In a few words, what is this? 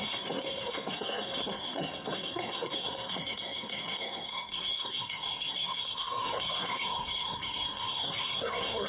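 school bell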